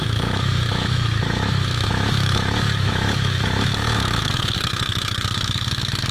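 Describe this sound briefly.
Racing ride-on lawn mower's petrol engine running hard at full throttle, heard from on board.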